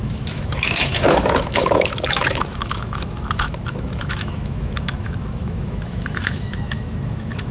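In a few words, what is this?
water splashing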